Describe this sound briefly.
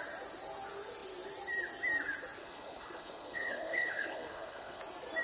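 Steady high-pitched drone of insects such as crickets.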